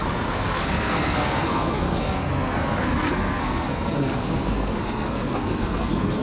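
Steady outdoor street background noise with a low rumble, and a few faint clicks from the handheld camera being moved.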